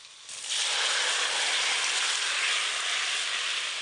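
Boiled vegetables and their cooking water poured into hot fried spice paste in a wok, setting off a loud, steady sizzling hiss that starts about half a second in and cuts off near the end.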